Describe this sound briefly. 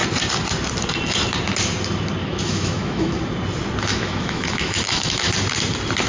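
Wrapper of a Topps trading card pack being torn open and crinkled, with scattered crackles and clicks over a steady low hum.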